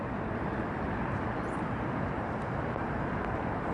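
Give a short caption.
Steady outdoor background rumble of a city harbour, a mix of distant traffic and machinery.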